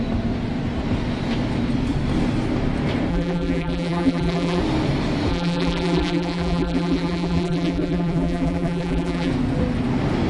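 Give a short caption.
Steady rumble with a low drone, heard aboard an oil tanker pitching through a storm at sea: storm wind and the ship's running machinery.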